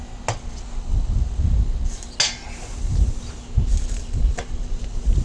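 Chunks of pecan wood set down by hand onto lit charcoal in the steel charcoal basket of a barrel smoker: three sharp knocks a couple of seconds apart, over a steady low rumble.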